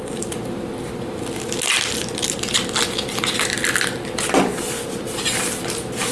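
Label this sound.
onion skin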